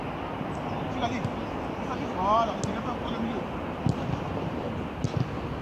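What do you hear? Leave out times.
Outdoor training-pitch ambience: faint children's voices and calls in the distance, with scattered sharp knocks.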